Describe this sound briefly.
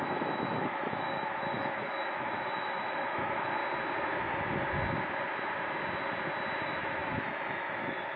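Boeing 767-300ER's General Electric CF6-80C2 turbofans running at idle as the airliner taxis slowly onto its stand: a steady high whine over a broad rumble.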